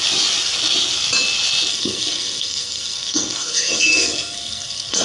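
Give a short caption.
Tomato-onion masala with red chilli powder sizzling in oil in a kadhai.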